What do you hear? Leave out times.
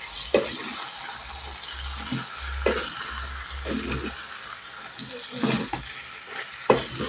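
Wooden spoon stirring githeri (maize, peas and potato chunks) in an aluminium pot, with scattered knocks and scrapes against the pot over a faint sizzle.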